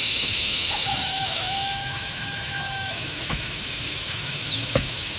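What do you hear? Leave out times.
Steady high-pitched hiss of an insect chorus, with a few soft knocks of a wooden planting stick jabbed into loose soil.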